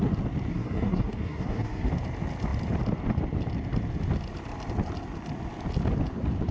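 Wind buffeting the microphone on a moving homemade electric go-kart driven by hoverboard hub motors: a steady, gusting low rumble with no engine note.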